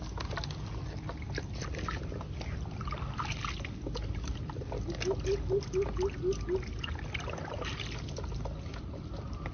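Muddy water splashing and trickling as a plastic basket is scooped through a shallow ditch and lifted out, with small splashes and clicks throughout. About four and a half seconds in comes a short run of about seven quick chirping notes.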